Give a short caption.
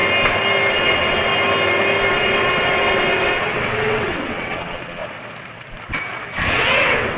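A motor running steadily.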